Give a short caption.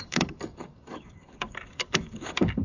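Irregular clicks and knocks from a pedal-drive kayak and its pedal drive, about a dozen of them.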